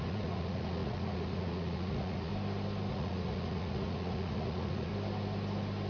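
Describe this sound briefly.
Steady low electrical hum over a constant hiss from running aquarium equipment.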